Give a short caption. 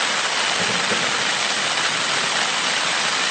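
Heavy rain falling on a tent in a steady hiss.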